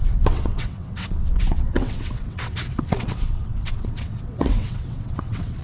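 Footsteps and short sneaker squeaks on a hard tennis court, with scattered sharp knocks over a low rumble.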